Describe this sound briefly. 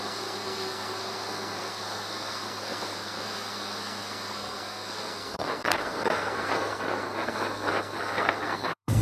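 Small motorboat under way: a steady engine hum under rushing wind on the microphone and water splashing off the hull.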